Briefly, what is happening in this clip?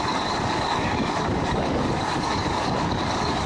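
Fire engine's diesel engine running steadily close by, a loud, even drone with a faint high whine over it.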